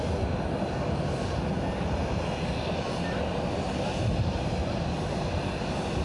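Jet engines of a four-engine airliner on approach, a steady, even noise that does not change.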